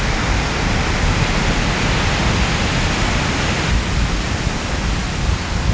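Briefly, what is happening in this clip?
Ocean surf breaking steadily on a sandy beach, with gusts of wind buffeting the microphone.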